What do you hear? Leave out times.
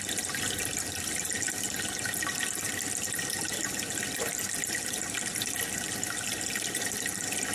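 Aquarium water bubbling and trickling steadily, with a dense patter of small splashes and drips.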